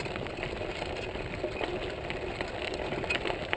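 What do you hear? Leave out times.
Montague Paratrooper Pro folding mountain bike rolling along a gravel and dirt trail: steady tyre and drivetrain noise, with scattered sharp clicks and rattles as it jolts over bumps.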